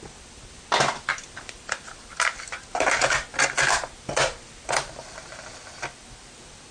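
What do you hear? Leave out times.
Irregular plastic clicks and clatter from a 1970 Sony TC-120 cassette recorder as a cassette is lifted out of the open compartment, another is pushed in and the lid is snapped shut.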